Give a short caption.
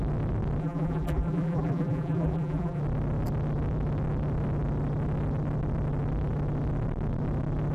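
PZL-104 Wilga light aircraft's engine and propeller running at high power under the load of towing a glider, a loud steady drone heard from inside the cockpit.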